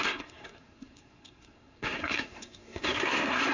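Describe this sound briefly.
Small copper and brass scrap pieces (pipe offcuts, fittings and rings) clinking and rattling against each other as hands rummage through a heap of them.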